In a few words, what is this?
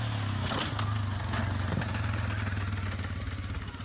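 vehicle engine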